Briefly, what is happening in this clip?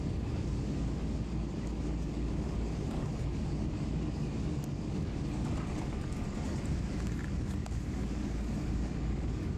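Steady cabin noise of a Boeing 777-200ER moving on the ground: a loud, even rumble of the running engines and airframe.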